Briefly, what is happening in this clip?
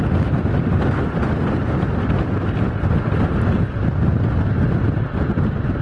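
Passenger train running at speed, heard from a carriage window: a steady rumble of wheels on rail and rushing air, with no clear beat of rail joints.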